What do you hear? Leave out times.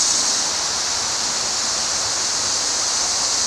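Steady outdoor ambience: an even hiss.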